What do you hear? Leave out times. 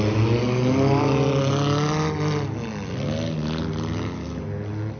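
Several demolition derby cars' engines revving up and down together as the cars drive and ram one another, with a few sharp crunching impacts of car bodies hitting.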